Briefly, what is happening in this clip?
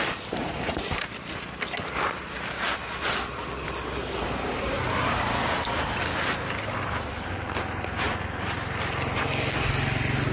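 A small motorcycle engine running.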